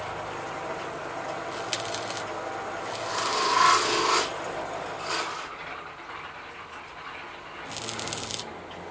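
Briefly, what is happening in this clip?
Electric stick welding on a steel angle-iron frame.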